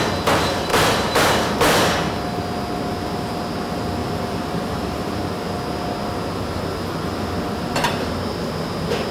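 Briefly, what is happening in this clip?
Meat cleaver chopping through boiled chicken onto a thick wooden chopping block: sharp chops in quick runs of five to eight, with a few single strokes between the runs.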